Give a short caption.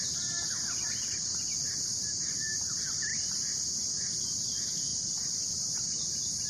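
A steady, high-pitched insect chorus with scattered short bird chirps and calls.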